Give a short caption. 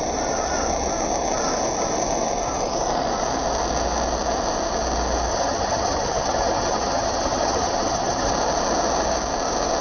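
Handheld gas blowtorch burning with a steady hiss, its tone shifting a few times.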